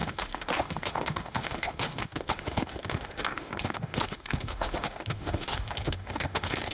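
Horse's hooves clopping and clattering on a rocky trail, many irregular sharp clicks a second. About six and a half seconds in, this cuts off and gives way to a low wind rumble on the microphone.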